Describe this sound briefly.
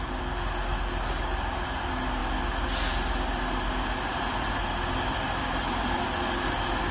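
Class 185 diesel multiple unit's diesel engines running with a steady low rumble and hum as it draws slowly into the platform and stops.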